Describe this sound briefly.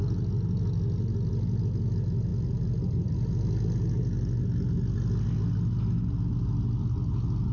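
C6 Corvette V8 running through a custom full 3-inch exhaust.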